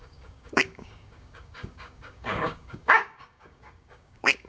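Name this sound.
dog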